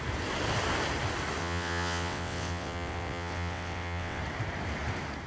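Ocean surf breaking and washing over the shallows, a steady hiss, with wind buffeting the microphone as a low rumble.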